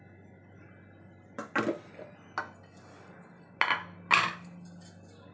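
Kitchenware set down on a stone countertop: a wooden rolling board and bowls knock and clatter as they are put in place. There are a couple of knocks about two seconds in, and the loudest pair comes about four seconds in.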